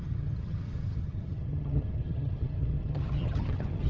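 Wind buffeting the microphone on a kayak at sea, a steady low rumble, with lighter rustling from about two and a half seconds in and one sharp click near the end.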